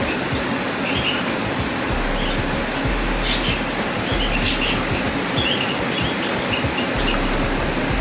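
Steady room noise with small, high, insect-like chirps repeating about twice a second, and two short rustles a little past the middle.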